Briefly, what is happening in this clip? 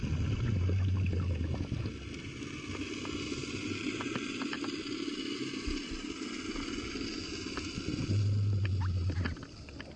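Muffled underwater noise heard through a diving camera's housing.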